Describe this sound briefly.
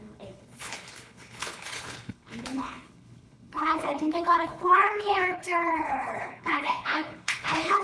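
A young girl's voice, squealing and talking on and off without clear words, with crinkling and tearing as a small blind-bag packet is opened by hand.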